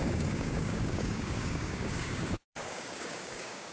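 Sea waves washing against shoreline rocks, with wind buffeting the microphone as a heavy low rumble. About two and a half seconds in, the sound cuts out for an instant and comes back quieter, with lighter wind and surf.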